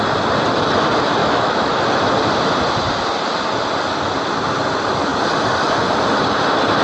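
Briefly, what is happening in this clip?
Small waves breaking and washing up a sandy shore.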